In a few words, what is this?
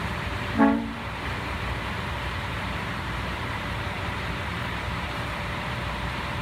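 concrete mixer truck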